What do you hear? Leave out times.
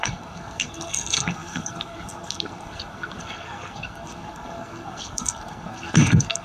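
Fried chicken being pulled apart by hand.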